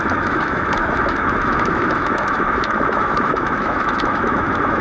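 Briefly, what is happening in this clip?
Underwater ambience heard through a waterproof compact camera's microphone: a steady hiss with continuous fine crackling.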